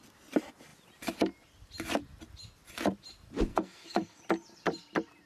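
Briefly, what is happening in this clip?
Broad kitchen knife chopping a yellow bell pepper on a wooden chopping block.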